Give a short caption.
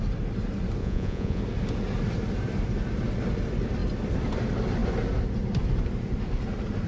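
Steady engine and road rumble heard inside the cabin of a Toyota Land Cruiser FZJ80 driving a rough dirt track.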